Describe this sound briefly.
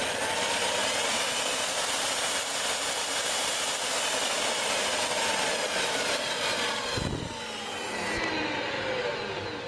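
Milwaukee 4209-1 magnetic drill press. A steady electrical hum comes first.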